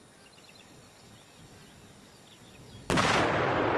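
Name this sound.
firework explosion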